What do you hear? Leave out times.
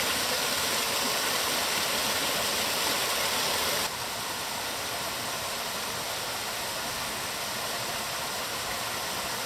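Small forest stream running and splashing over rocks: a steady rushing hiss.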